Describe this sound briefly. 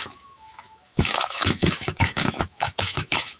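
Hands squeezing and kneading sticky homemade slime in a plastic bowl: a fast run of wet clicks and pops.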